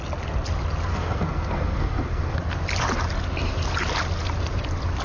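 Water sloshing and splashing in waist-deep muddy water over a steady low rumble, with a few sharper splashes about three and four seconds in.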